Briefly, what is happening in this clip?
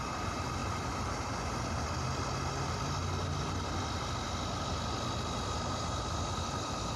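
Steady mechanical drone: a low rumble with several constant high whining tones over a hiss, unchanging throughout.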